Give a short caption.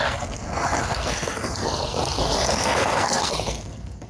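RC car driving over loose gravel and dirt, its tyres crunching and scraping.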